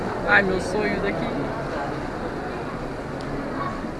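People talking indistinctly in the background, a steady blend of voices with no single clear speaker.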